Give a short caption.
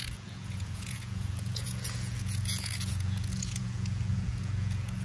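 A steady low hum, with light rustling and small snaps as snow-pea pods are handled and picked from the vines.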